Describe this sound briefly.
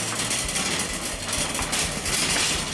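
A small toy metal wire shopping cart rolling across a hard tabletop, its little wheels rattling steadily with scattered clicks.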